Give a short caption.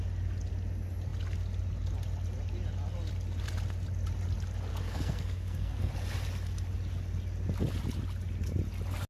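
A small engine running steadily with a constant low drone, with faint voices and scattered splashes over it.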